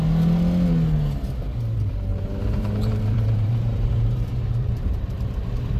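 A vehicle engine running under way: its pitch climbs, drops about a second in, then holds steady.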